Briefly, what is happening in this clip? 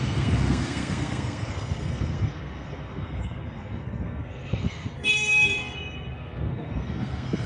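Street traffic, with cars driving past close by.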